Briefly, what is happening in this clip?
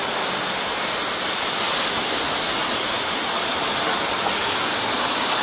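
Steady hiss of city street traffic.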